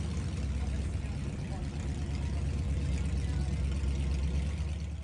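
Hot rod engine idling with a steady, deep rumble, cutting off abruptly near the end.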